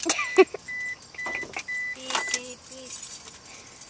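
Car's warning chime beeping repeatedly, about two short high beeps a second, stopping about two and a half seconds in.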